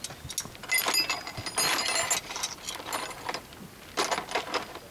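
A metal spanner clicking and clinking against the brake master-cylinder fittings of a rally car, irregular clicks with brief metallic ringing between a half and two and a half seconds in.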